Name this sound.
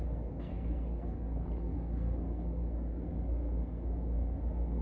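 lock parts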